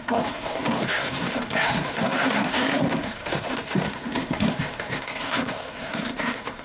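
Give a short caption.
Ribbed plastic Kirby fill tube being screwed by hand onto the bag boot, rubbing against the cloth outer bag: irregular scratchy rustling and crinkling.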